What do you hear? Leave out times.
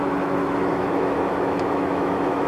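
Induction cooktop running with a steady hum, its cooling fan and coil going continuously.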